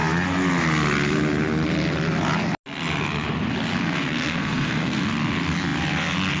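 Motocross dirt bikes racing, their engines revving up and falling back as the riders work the track. The sound drops out for a split second about two and a half seconds in.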